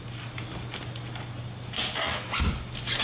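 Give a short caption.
A chef's knife cutting into a raw cauliflower head on a wooden cutting board.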